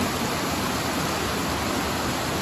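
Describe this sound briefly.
Small waterfall pouring into a rock plunge basin: a steady, even rush of falling and churning water.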